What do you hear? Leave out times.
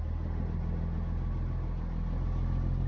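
Kenworth W900 semi truck's diesel engine idling, with a few sharp clicks and knocks.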